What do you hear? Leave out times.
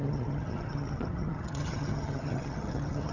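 Spinning reel being cast and reeled in, with a few sharp clicks from the bail and handle over a steady low rumble.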